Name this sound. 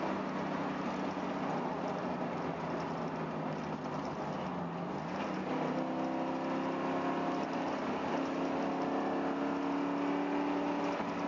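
car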